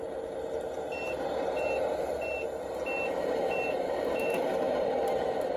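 A radio-controlled dump truck's reversing beeper sounding six short, evenly spaced high beeps, about one and a half a second, marking that the truck is in reverse. Under it runs a steady mechanical running sound that grows louder in the second half.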